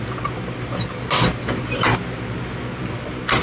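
Four short, sharp clicks spaced irregularly over a quiet room background.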